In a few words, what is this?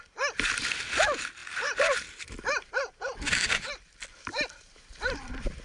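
dog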